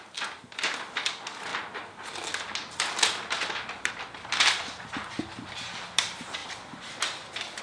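A large sheet of paint protection film rustling and crackling as it is held up and handled, in irregular short crinkles.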